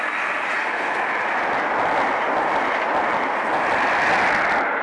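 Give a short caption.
Great Western Railway High Speed Train with Class 43 diesel power cars passing at speed, a steady rush of engine and wheel noise.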